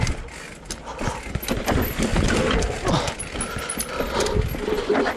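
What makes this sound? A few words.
mountain bike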